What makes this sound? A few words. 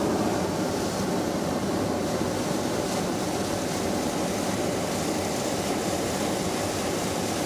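balloon burner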